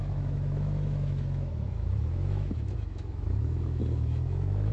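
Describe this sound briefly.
Rock-crawling buggy's engine running at low speed, its pitch rising and falling again and again as the throttle is worked over the rocks.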